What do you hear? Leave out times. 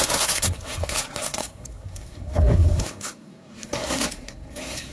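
Aluminium foil crinkling and rustling as it is spread and pressed over a cooking pan.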